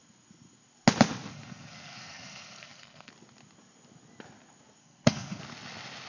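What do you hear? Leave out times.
Aerial fireworks shells bursting.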